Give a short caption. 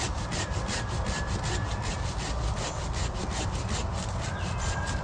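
Hand saw cutting through a small tree trunk close to the ground, with fast, even back-and-forth strokes.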